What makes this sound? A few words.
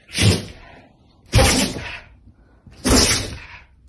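dog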